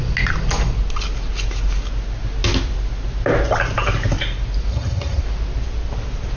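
A few small clicks and knocks of paint pots and brush being handled while painting, the sharpest knock about three and a half seconds in.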